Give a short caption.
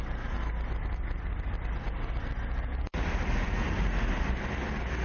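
Road traffic: cars driving past close by on a roundabout, a steady noisy rumble with strong low end.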